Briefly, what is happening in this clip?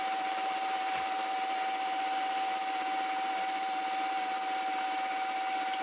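KitchenAid Classic Plus stand mixer running with its wire whisk attachment, beating egg whites toward stiff meringue peaks: a steady motor whine with the whisk's whirring hiss in the steel bowl.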